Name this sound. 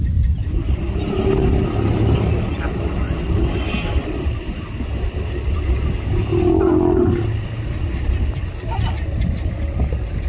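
lion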